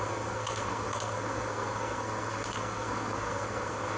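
A few faint, short clicks of someone working a computer, single and in quick pairs, over a low steady hum.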